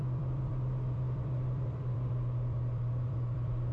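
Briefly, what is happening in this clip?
Light aircraft's engine and propeller running steadily in cruise, heard inside the cabin as a loud, unchanging low hum with a constant rushing noise over it.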